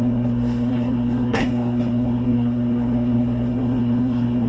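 Steady low electrical hum, with a single light tap about one and a half seconds in.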